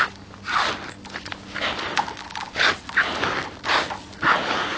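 Footsteps of a person walking across frozen ground, one step about every second.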